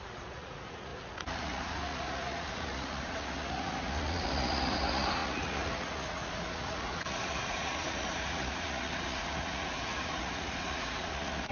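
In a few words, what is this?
traffic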